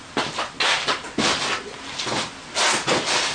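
Cardboard boxes and plastic wrapping being handled and shifted: a series of rustles, scrapes and light knocks, the loudest about half a second in and again about two and a half seconds in.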